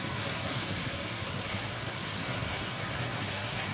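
Marinated chicken pieces sizzling steadily as they fry in oil in a wok, over a low steady rumble.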